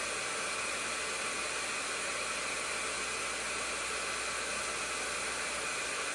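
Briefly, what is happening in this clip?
Hair dryer switched on and running steadily on one even setting, blowing hot air onto a lithium battery's BMS temperature sensor to trip its high-temperature cutoff.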